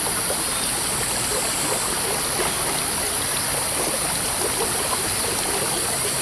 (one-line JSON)
{"title": "Taomi River, Puli Township, Taiwan - sound of water streams", "date": "2015-08-12 06:06:00", "description": "Early morning, Bird calls, sound of water streams, Crowing sounds\nZoom H2n MS+XY", "latitude": "23.94", "longitude": "120.94", "altitude": "452", "timezone": "Asia/Taipei"}